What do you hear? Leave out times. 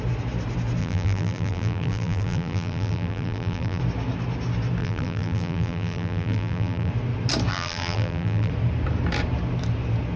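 Coloured pencil scratching on watercolour paper in many quick, repeated strokes, over a steady low hum.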